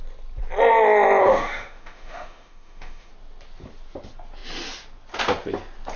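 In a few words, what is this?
human voice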